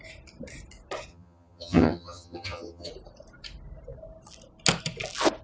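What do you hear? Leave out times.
Scattered small clicks, scrapes and knocks of a skateboard truck's mounting bolts and nuts being tightened down against the deck.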